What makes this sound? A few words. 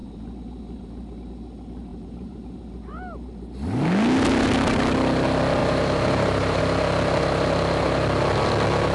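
boat engine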